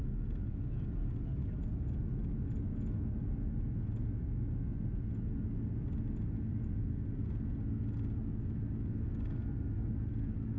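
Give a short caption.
Airbus A330 takeoff heard from inside the cabin: the engines run at takeoff power with a loud, steady low rumble through the roll down the runway and the lift-off, with light rattles.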